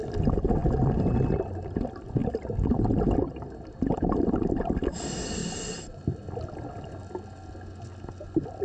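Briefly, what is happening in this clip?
Scuba diver's regulator breathing heard underwater.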